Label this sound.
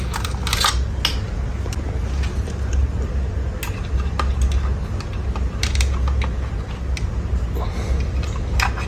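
mirror housing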